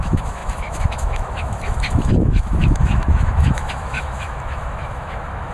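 A dog panting and huffing in short puffs, several a second, over a steady low rumble.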